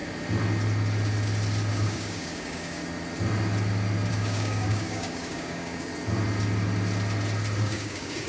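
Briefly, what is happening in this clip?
Round-insert milling cutter rough-milling a steel block on a 5-axis CNC machine.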